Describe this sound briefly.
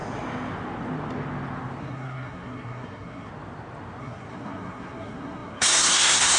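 Inexpensive Harbor Freight hand-held sandblaster gun blasting grit with compressed air at a steel motorcycle frame to strip rust.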